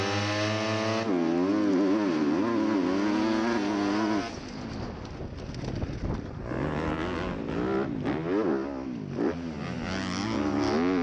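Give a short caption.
Dirt bike engine running low and steady.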